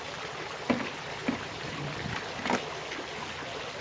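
Steady trickle of water from a garden fountain, with three short knocks from handling a plastic concrete mold: about a second in, half a second later, and near the three-second mark.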